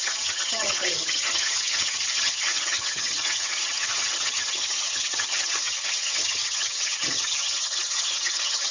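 Cauliflower florets and cumin seeds frying in hot oil in a kadhai: a loud, steady hissing sizzle with fine crackling.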